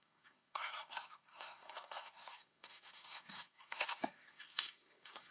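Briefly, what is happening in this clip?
Adhesive tape runner (a Stampin' Up! Snail) drawn along card stock in a series of short rasping strokes.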